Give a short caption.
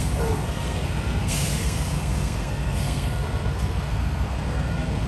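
Diesel engine of a semi-truck pulling a trailer, running low and steady as the truck creeps across the lot.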